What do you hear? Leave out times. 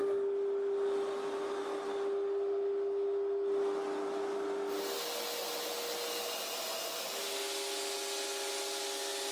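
Workshop dust collector running: a steady motor-and-fan tone over a hiss of air rushing through the ducting.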